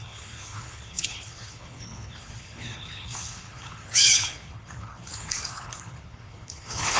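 A single short, high animal call with a rising-then-falling pitch, about four seconds in, over faint outdoor background with a light click early on. Near the end a rush of noise builds and then cuts off abruptly.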